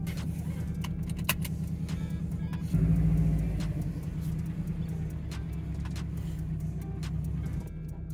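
Car engine and road rumble heard from inside the cabin while driving, with scattered small clicks and rattles. The low rumble gets suddenly louder about two and a half seconds in, then slowly eases.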